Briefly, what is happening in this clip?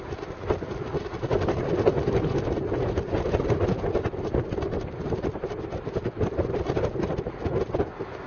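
Steady road and engine rumble of a car driving along a town street, heard from inside the cabin.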